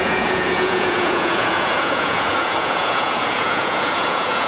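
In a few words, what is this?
freight train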